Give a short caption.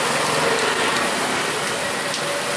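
Meat sizzling on a street grill, a steady hiss with a low rumble behind it.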